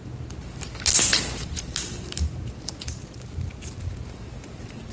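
Glitter slime being squeezed and pulled apart by hand: a loud crackling, tearing burst about a second in, then a few small sticky pops and clicks.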